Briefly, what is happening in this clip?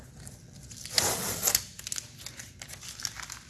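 Masking tape being peeled off a truck's painted metal hood: a few short ripping sounds.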